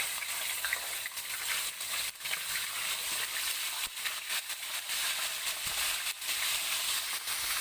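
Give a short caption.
Whole fish frying in hot oil in a stainless steel wok.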